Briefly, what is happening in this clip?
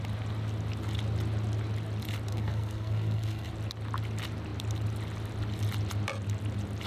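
Metal tongs clicking against a steel pot as spaghetti is stirred in boiling water, over a steady low hum.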